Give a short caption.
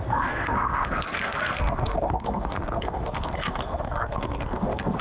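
Waterfall water pouring and splashing right onto the camera.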